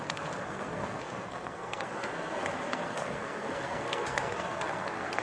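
Lionel model freight cars rolling past close by on the track: a steady rumbling clatter of wheels with scattered sharp clicks.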